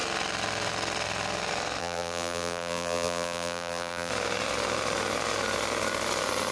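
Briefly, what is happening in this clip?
A Scania supersport pulling truck's diesel engine running hard under load as it drags the pulling sled. The sound is loud and steady, with its pitch wavering up and down.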